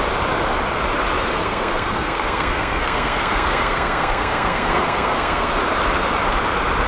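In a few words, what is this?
ocean waves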